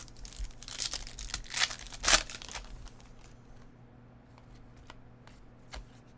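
Foil wrapper of a basketball trading-card pack being torn open and crinkled, loudest about two seconds in, followed by softer rustling and a few sharp flicks as the cards are handled.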